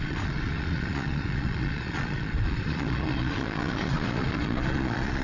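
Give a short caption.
Railway carriage rolling along the track with a steady low rumble.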